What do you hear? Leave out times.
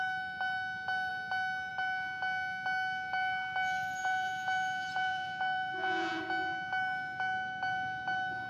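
Railway level-crossing bell ringing with even, rapid strikes throughout.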